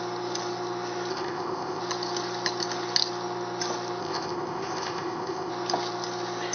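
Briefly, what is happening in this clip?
A fork stirring and mashing a moist salmon patty mixture in a glass bowl, with soft squishing and scattered light clicks of the fork against the glass.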